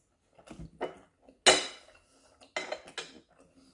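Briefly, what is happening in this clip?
Metal fork clinking against white plates.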